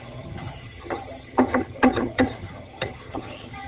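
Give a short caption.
Wooden spoon stirring and scraping red Mexican rice that is sticking to the bottom of a stainless steel pot, with clicks and knocks of the spoon against the metal.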